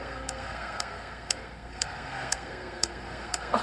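Clock ticking steadily, two ticks a second, over a faint background murmur, with a brief rising swoop near the end.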